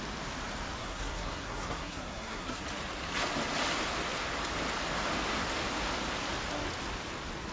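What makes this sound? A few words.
ocean waves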